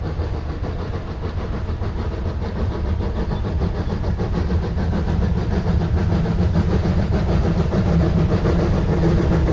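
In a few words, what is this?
steam locomotive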